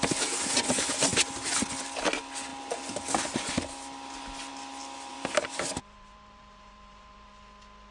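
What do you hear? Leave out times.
Cardboard boxes being handled and packed.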